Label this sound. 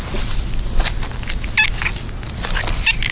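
cat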